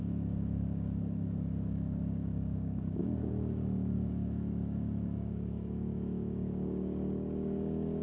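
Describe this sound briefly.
KTM 1290 Super Adventure S V-twin running through a Wings aftermarket exhaust, heard from the rider's seat under way.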